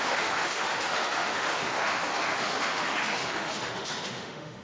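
Audience applauding, fading away over the last second or so.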